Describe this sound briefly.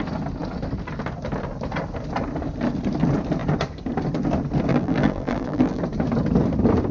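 Ride noise from a moving bicycle: wind buffeting the microphone over a low rumble, with many small knocks and rattles throughout.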